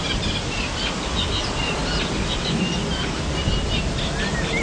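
Small birds chirping and whistling in quick, repeated short calls over a steady low rumble.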